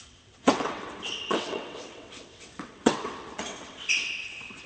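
Tennis ball struck by a racket on a serve about half a second in, then more hits and bounces as the rally goes on, each ringing on in the indoor hall. Two brief high squeaks of tennis shoes on the hard court come in between.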